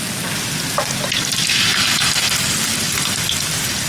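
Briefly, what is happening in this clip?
Batter-coated linh fish frying in hot oil.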